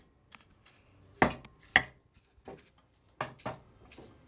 Young-CHUAN palanquin 永川大轎 - Wood scupturing
The traditional artisan using the graver to sculpture the delicate wood. 工藝師使用雕刻刀精細雕刻轎腳